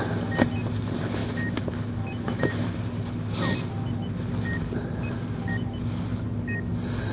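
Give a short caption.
Hospital bedside patient monitor beeping.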